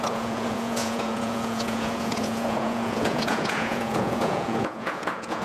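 Scattered knocks and taps as a windshield glass and its rubber seal are pressed by hand into a truck cab's window frame, several in quick succession about four and a half seconds in. A steady machine hum runs underneath and drops out about four and a half seconds in.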